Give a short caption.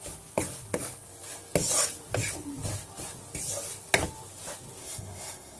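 Wooden spoon scraping and stirring semolina as it roasts in butter in a non-stick pan.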